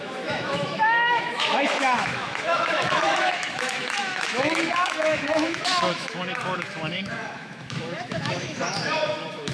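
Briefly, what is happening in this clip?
A basketball bouncing again and again on a hardwood gym floor as it is dribbled, with a steady mix of shouting and talking voices from players and spectators around it.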